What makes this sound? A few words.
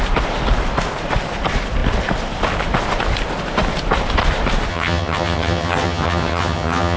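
footsteps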